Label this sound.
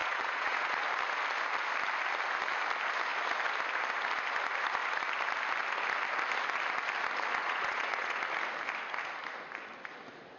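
applause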